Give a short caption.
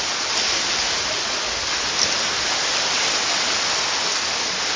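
Sea waves washing against shoreline rocks.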